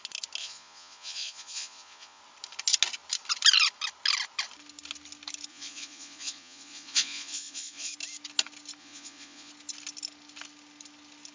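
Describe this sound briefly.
Light metallic clinks, taps and rattles of a mallet and hand tools on the aluminium block and main bearing caps of a BMW M54B30 inline-six as the caps are knocked loose and lifted out.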